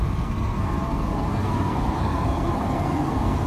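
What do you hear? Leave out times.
Steady road and engine noise inside a car's cabin while driving at highway speed, mostly a low rumble with no sudden events.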